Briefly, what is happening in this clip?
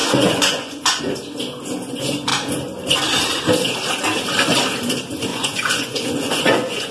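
Water running and splashing at a kitchen sink.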